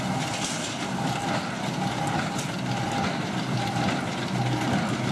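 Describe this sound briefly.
International small square baler working in straw behind a John Deere 6125R tractor: the tractor's engine runs steadily under the repeated knocking of the baler's plunger compressing straw into bales.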